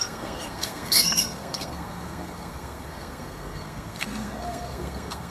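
Wild rat squeaking: two short, high-pitched squeaks, the louder one about a second in, from the rat cornered by cats.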